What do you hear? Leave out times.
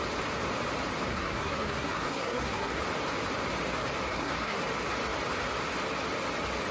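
Heavy rain pouring onto a corrugated metal roof and the ground: a steady, dense hiss.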